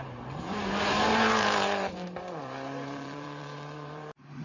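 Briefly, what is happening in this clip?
Rally car engines revving hard up a hill road, the pitch stepping and gliding up and down through gear changes.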